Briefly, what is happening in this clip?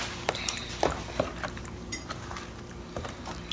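Wooden spoon stirring thick sweet potato batter in a large plastic bowl, knocking and scraping irregularly against the bowl's sides.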